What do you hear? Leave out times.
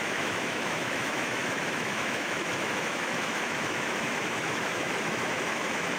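Shallow rocky river rushing over boulders and stones: a loud, steady rush of water.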